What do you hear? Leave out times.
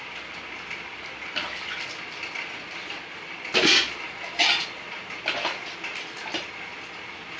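Metal plates and cups being handled and set down on a hard tiled floor: scattered clinks and knocks.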